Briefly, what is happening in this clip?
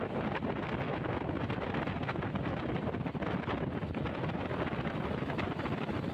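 Wind rushing over the microphone with road noise from a moving car, the phone held at an open side window.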